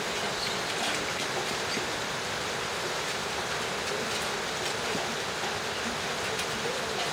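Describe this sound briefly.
Knife blade scraping and shaving a wooden bow stave in repeated strokes over a steady hiss.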